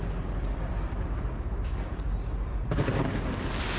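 Fireworks display: a continuous low rumble of bursts with scattered sharp crackles, building into a dense crackling hiss about three and a half seconds in.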